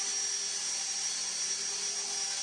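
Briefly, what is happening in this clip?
E-Sky Belt-CP electric RC helicopter in flight: a steady high-pitched motor whine with rotor buzz, holding an even pitch throughout.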